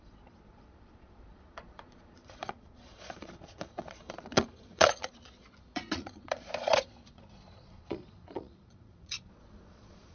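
Cooking gear and utensils being handled and set down: an uneven string of clicks, clinks and knocks, busiest and loudest from about three and a half to six and a half seconds in.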